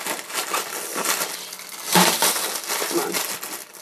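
Plastic bubble wrap being squeezed and crinkled, a stream of small crackling pops with one much louder pop a little over two seconds in.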